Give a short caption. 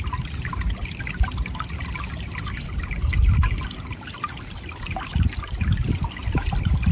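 Shallow river water trickling over rounded cobbles, with uneven low gusts of wind buffeting the microphone now and then.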